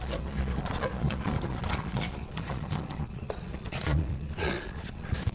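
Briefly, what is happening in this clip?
Scattered light clicks and knocks from hands working in a Porsche 912's engine bay during an engine install.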